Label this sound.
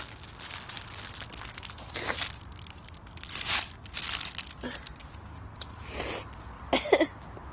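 breathing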